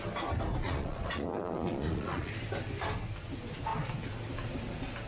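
Stir-frying in a wok over a gas burner: food sizzling and hissing, with a louder hiss about one and a half seconds in and scattered sharp clacks of the utensil against the wok.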